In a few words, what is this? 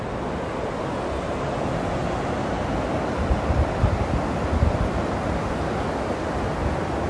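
wind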